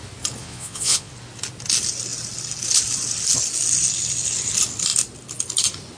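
Close handling noise: hands rustling and fiddling with something small right by the microphone, in irregular scratchy bursts with a longer crinkly stretch in the middle.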